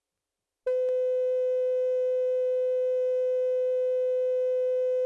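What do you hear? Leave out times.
Loud, steady reference tone from the bars-and-tone leader of a broadcast videotape.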